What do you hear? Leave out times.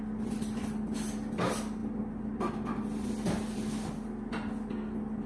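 Metal springform pan full of cheesecake filling knocked repeatedly on a granite countertop to settle and level the filling.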